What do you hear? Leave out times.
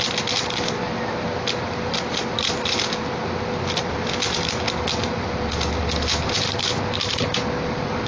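Stickerless 3x3 speedcube (Xin Lexin) being solved fast by hand: quick clusters of plastic clicks as the layers are turned, with short pauses between bursts.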